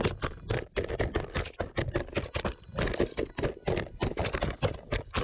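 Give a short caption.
Small wheeled robot rover tumbling down a steep slope of dry leaves and dirt.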